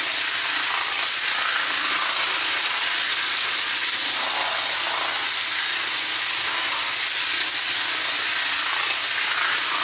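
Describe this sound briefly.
Vintage Santa Fe electric toy train, a locomotive hauling five cars around an oval of plastic-roadbed track, running steadily with a buzzing motor and rattling wheel clatter.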